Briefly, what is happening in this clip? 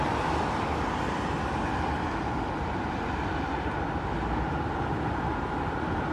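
Steady city road traffic: a continuous wash of car engines and tyres.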